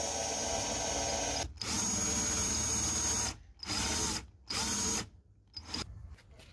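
Parkside cordless drill boring into plywood with a twist bit: a long steady run, a brief stop, a second run, then two short squeezes of the trigger about a second apart near the end.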